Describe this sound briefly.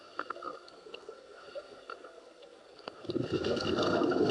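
Scuba diver's breathing heard underwater through a regulator.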